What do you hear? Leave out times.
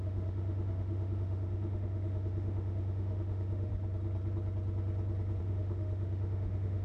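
Audi S8's 5.2-litre V10 idling steadily on cold idle after a cold start, its exhaust note coming through an X-pipe and out of the quad tailpipes. No revs: pitch and level stay even throughout.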